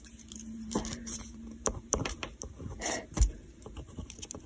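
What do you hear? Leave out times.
Ballpoint pen writing on a sheet of paper over a hard desk: irregular scratching strokes of the nib, with an occasional sharp tap.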